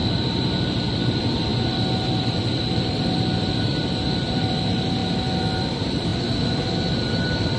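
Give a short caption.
Steady mechanical drone of plant-room machinery on an industrial heat exchanger unit, with a constant high whine and fainter steady tones over an even rushing noise.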